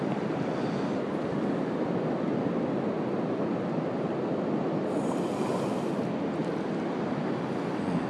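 Ocean surf washing in: a steady rush of water, with a brighter hiss for about a second a little past the middle.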